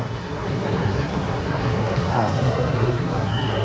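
Busy street ambience: a steady hum of road traffic and motorbikes, with voices of people close by. A short high tone sounds near the end.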